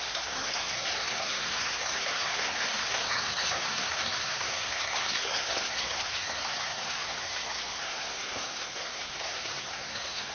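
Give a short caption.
Water splashing and trickling steadily as a pumped stream sprays from holes drilled in a pipe onto filter matting in a homemade koi-pond bakki shower and pours out of its outlet pipe into the pond, with a steady low hum underneath.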